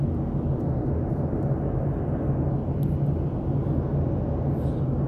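Steady cabin noise of an airliner: a constant drone of engines and rushing air with a low hum beneath it.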